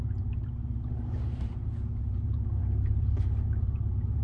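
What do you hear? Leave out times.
Canoe gliding along a river: water lapping and trickling against the hull, with a few brief splashes, over a steady low rumble.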